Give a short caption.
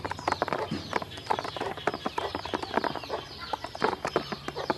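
Ducklings pecking and dabbling in a plastic basin: a dense, rapid patter of bills tapping on the plastic as they eat feed and drink, with high, falling peeps throughout.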